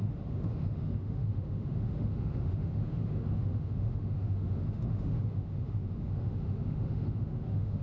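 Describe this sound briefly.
Steady low rumble of cabin noise inside a Boeing 777-300ER on descent: airflow over the fuselage and its GE90 engines.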